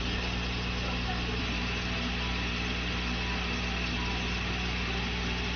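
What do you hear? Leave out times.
A steady low mechanical hum.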